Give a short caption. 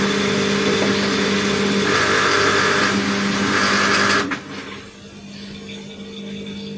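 Front-loading washing machine running an intermediate spin at 500 rpm: a steady motor hum and whine with the drum turning.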